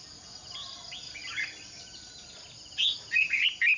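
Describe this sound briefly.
Red-whiskered bulbul singing.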